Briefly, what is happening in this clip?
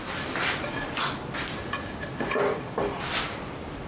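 Hand woodworking on white oak: a few sharp knocks as a chisel is driven into the leg.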